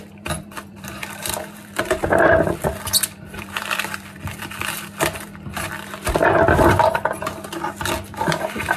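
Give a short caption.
Plastic cling film being pulled off a roll in a dispenser box and pressed around a foam food tray: crinkling and rustling with many small clicks and taps, and four louder bursts of rustle spread through.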